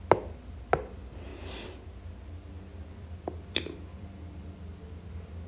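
A few sharp, separate taps of a stylus on a tablet screen as a pen colour is picked and a line drawn, over a steady low hum.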